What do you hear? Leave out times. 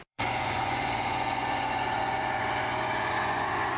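Tatra 813 trial truck's diesel engine working hard on a steep off-road section.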